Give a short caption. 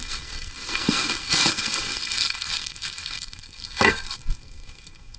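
Rummaging through boxed spare parts on a shop shelf: cardboard and packaging crinkling and rustling.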